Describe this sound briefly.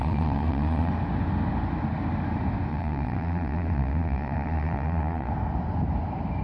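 Old-type, low-powered six-coach diesel-electric multiple unit (DEMU) passenger train passing at speed.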